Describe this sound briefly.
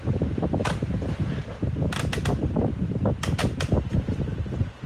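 ASUS X543UA laptop keyboard and its plastic case being pressed down by hand: about a dozen sharp plastic clicks and snaps at irregular intervals, over steady rustling and knocking of handling.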